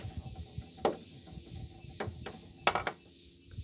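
Sharp knocks and taps against the boat's edge as a caught fish is handled, about six at uneven spacing, with the loudest cluster near three seconds in.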